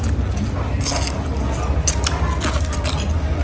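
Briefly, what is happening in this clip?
Eating sounds: chewing and crunching with scattered small clicks of spoons against plates, over a steady low hum.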